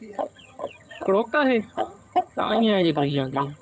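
Aseel chickens calling and clucking: a run of short pitched calls, then a longer call lasting about a second near the end.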